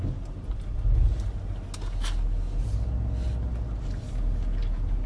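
Low, steady rumble of a car heard from inside its cabin, with a couple of faint clicks about two seconds in.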